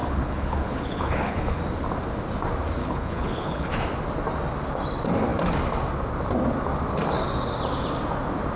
Manlleu, Barcelona, España - Passeig de Sant Joan
Passeig de Sant Joan
Barcelona, Spain, 23 May 2012